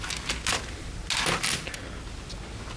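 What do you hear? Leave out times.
Scattered handling noises: light clicks and rustling.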